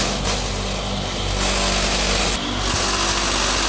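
Saw table's electric motor running steadily, turning its V-belt and pulley drive to the blade shaft: a steady hum under a noisy whir.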